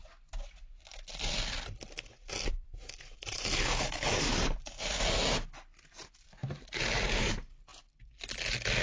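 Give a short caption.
Velcro-backed discs being peeled one at a time off a board of Velcro strips.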